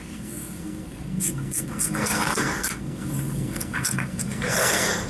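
Small fine-tipped scissors snipping through thin cotton appliqué fabric close to a line of stitching, trimming away the excess. There are several short, crisp snips, with rustling of the fabric between them.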